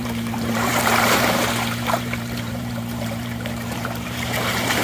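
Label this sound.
waves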